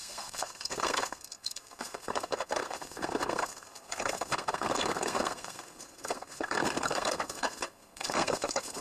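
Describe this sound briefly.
Plastic body covers of a Yamaha Zuma 125 scooter being worked back into place by hand: irregular clicks, rattles and scrapes of plastic panels.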